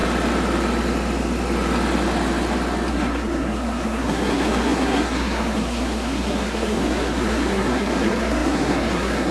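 Compact tractor's engine running steadily as the tractor drives along, heard from the driver's seat.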